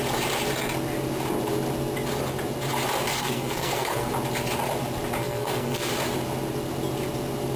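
Steady low mechanical hum throughout, with a few faint rustles a few seconds in.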